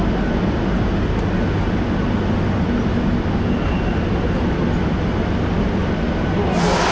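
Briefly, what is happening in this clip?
Steady low hum and rumble of a Madrid Metro station's underground ambience, with a constant deep drone.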